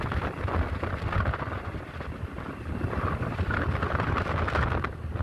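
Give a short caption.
Wind buffeting the microphone over the running engine and tyres of a small motor scooter being ridden at speed.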